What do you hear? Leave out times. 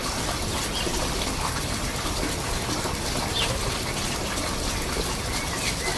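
Steady outdoor background hiss with a few faint, brief bird chirps.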